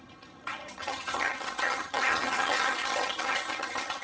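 Audience applauding, beginning under a second in and keeping up at a steady level.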